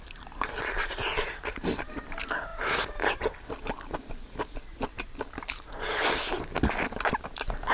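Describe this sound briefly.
Close-miked eating sounds of a man biting and chewing cooked pig feet, with many short wet clicks of lips and teeth throughout.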